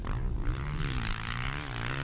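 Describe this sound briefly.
Dirt bike engine being ridden, its pitch rising and falling again and again as the throttle opens and closes.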